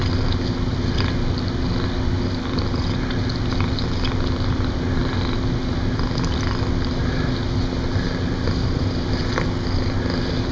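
Calico cat purring steadily and faintly while being stroked on the head and cheek.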